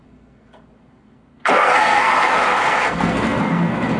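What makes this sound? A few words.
engine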